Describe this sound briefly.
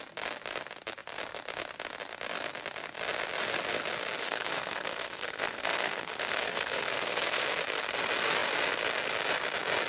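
Ground firework fountain spraying sparks, a steady hiss packed with rapid crackling.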